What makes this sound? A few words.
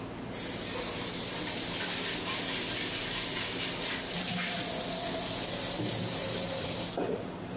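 water tap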